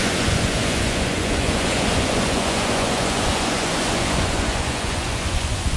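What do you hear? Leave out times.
Breaking surf washing up the beach in a rough sea: a steady rush of water, with wind buffeting the microphone.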